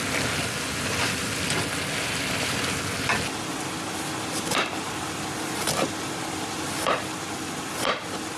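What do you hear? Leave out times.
A frying pan sizzles briefly.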